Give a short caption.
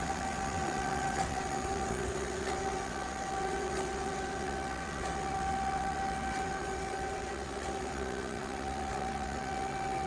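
Mazak Quick Turn Nexus 250-II CNC lathe running with a steady humming drone.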